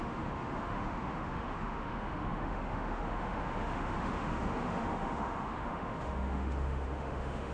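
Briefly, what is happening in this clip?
Steady city street traffic noise.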